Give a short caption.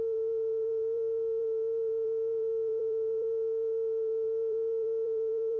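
Television station's sign-off test tone.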